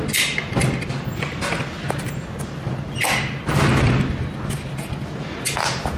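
Hand-tool work on a treadmill's drive motor mount: an Allen key turning a mounting bolt in the steel frame while the motor is held and shifted by hand. There are a few sharp metal clicks, a duller thud about four seconds in, and a sharp clink near the end as the key is set down.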